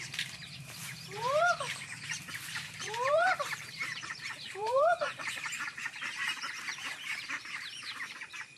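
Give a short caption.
Chickens with chicks.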